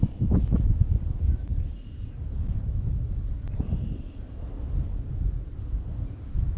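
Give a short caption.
Wind buffeting the microphone in uneven gusts, a low rumble that swells and fades. A few faint bird chirps come through now and then.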